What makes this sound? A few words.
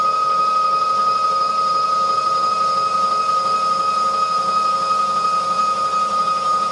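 power feed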